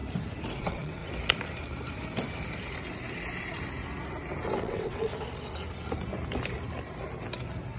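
Electric RC rock crawler's motor and gears whirring low and steady as it crawls slowly over rocks and pavers, with a few sharp clicks, the loudest about one and a half seconds in.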